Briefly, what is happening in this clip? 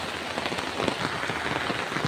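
Steady rain falling, many individual drops striking a surface in a dense, even wash of sound.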